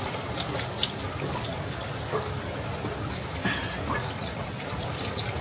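Water trickling and running steadily from a water tank's outlet that flows all day and never runs dry.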